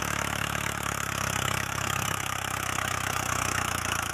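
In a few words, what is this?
tractor engine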